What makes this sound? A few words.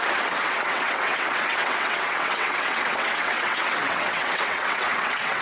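applause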